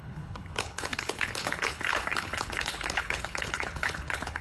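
Small audience applauding, a few people clapping by hand, starting about a second in and thinning out near the end.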